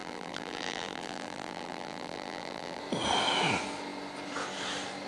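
A vinyl plank is handled with a brief scraping rustle about three seconds in, then drops by accident and hits the floor with one sharp clack near the end, over a steady low hum.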